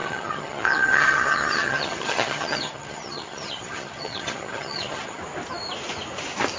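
Chickens: a hen gives one drawn-out, slightly falling call about a second in, while short, high, downward-sliding chirps repeat two or three times a second. A couple of light knocks come from pieces of cut palm trunk being handled.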